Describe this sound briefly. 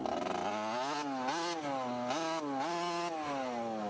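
Motocross dirt bike engine revving up and backing off over and over, its pitch climbing and dropping with the throttle and gear changes.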